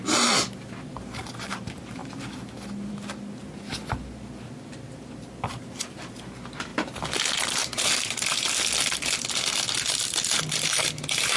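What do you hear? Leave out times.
2023 Prizm football hobby pack wrappers being torn open and crinkled by hand.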